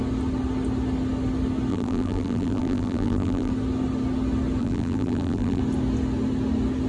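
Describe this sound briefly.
Steady machine hum with one low tone running through it.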